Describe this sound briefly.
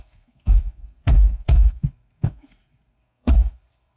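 Plastic interior trim panel of a car being pushed and knocked back into place.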